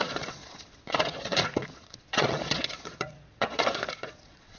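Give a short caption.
Wood being chopped and broken.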